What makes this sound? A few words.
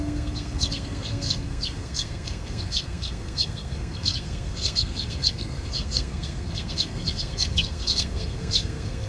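sparrow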